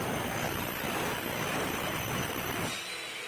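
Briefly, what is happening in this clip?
A compound miter saw's motor whines up to speed.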